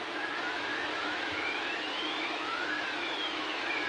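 Steady hiss throughout, with a faint siren slowly wailing up and down.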